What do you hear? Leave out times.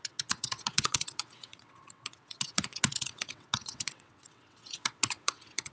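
Computer keyboard typing.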